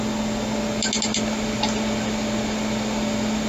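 Computer mouse clicked four times in quick succession, then once more a moment later, over a faint steady hum.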